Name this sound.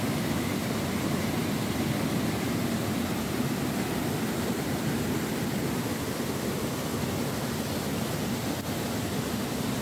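floodwater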